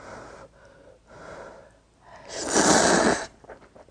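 A person slurping a mouthful of hot ramen noodles from army stew with one loud, long slurp about two and a half seconds in, after two softer rushes of breath.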